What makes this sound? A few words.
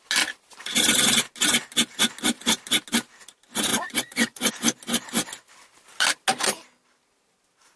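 metal file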